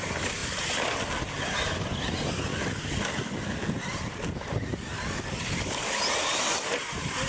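Radio-controlled monster trucks racing flat out side by side: motors whining up as they accelerate, over a steady rush of tyre and drivetrain noise. The hiss grows brighter near the end.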